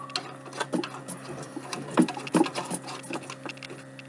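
Plastic aquarium bulkhead nut being turned slowly by hand on its threads: irregular light scrapes and clicks over a steady low hum.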